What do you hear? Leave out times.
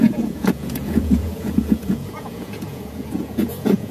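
Scattered light clicks and knocks of porcelain kit-kat fuse holders, wire and a small screwdriver being handled and set against a switch board during wiring.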